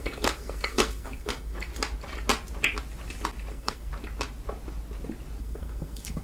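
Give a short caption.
Biting and chewing a chocolate-coated ice cream bar.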